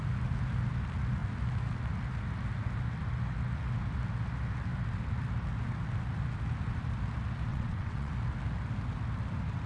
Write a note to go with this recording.
The Poplars High Street Duke’s Moor Town Moor, The stream is full, jackdaws and crows walk the sodden moor, A flock of black-headed gulls, loafs by a large puddle, they lift and drift off as I approach, A mistle thrush flies off, low, then lifts into a tree, Starlings sit, chatter, and preen, in a short break in the rain, There is enough traffic, to make a constant noise, three 10.00 busses, each empty